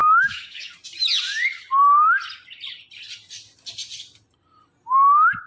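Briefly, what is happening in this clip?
Indian ringneck parakeet (rose-ringed parakeet) giving about ten short rising whistles, mixed with harsh raspy squawks.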